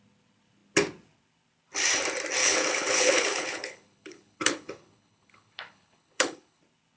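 Sewing machine running for about two seconds, stitching a seam around a kameez neckline, with several sharp clicks before and after the run.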